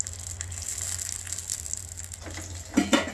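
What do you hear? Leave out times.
A flat spatula scraping and knocking against a nonstick frying pan as a thin egg crepe is rolled up, over the steady hiss of the batter frying.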